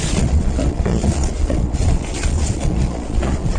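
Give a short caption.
Cardboard boxes and a paper booklet being handled during an unboxing: rustling and scattered light knocks.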